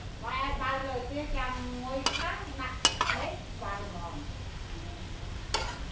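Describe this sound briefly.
Squid and garlic chives stir-frying in a wok, sizzling, as a metal spatula scrapes and tosses them, with a few sharp knocks of the spatula against the pan.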